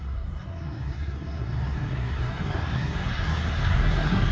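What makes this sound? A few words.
car interior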